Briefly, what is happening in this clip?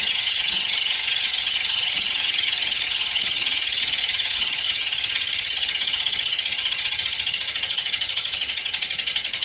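Vision Trimax 35 rear hub's freehub pawls ratcheting as the wheel coasts, after 7000 km of use.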